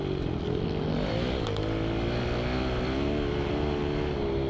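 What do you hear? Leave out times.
Kawasaki KLX110 pit bike's small single-cylinder four-stroke engine heard on board while being ridden hard over a dirt track, its revs rising and falling over and over.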